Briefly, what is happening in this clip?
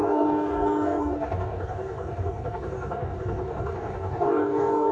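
California Zephyr locomotive's chord air horn sounding two long blasts.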